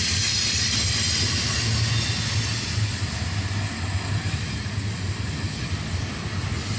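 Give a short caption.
BNSF double-stack container train rolling past on curved track: a steady rumble of the cars, with wheel flanges squealing high on the curve.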